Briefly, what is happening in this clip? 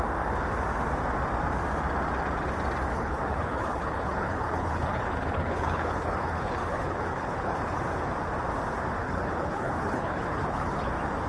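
Steady wind noise on the microphone of a crashed quadcopter's onboard camera lying in grass: an even, unpitched rushing that does not change.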